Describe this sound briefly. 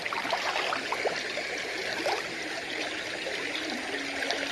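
Steady sound of flowing, trickling water.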